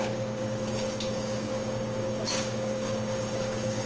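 Filled glass mason jars being turned upside down and set down on a metal sheet pan: a few light glass-on-metal clinks and knocks, the sharpest about two and a half seconds in, over a steady low hum.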